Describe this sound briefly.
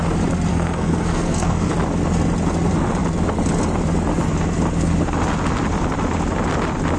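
Auto rickshaw engine running steadily at road speed, heard from inside the open passenger cabin with wind and road noise.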